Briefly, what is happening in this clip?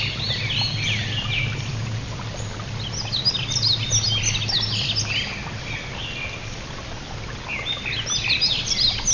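Yellow-throated bunting singing.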